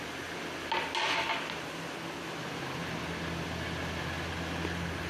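A brief clatter of kitchen utensils and dishes about half a second in, with a couple of sharp clicks, over a steady low hum.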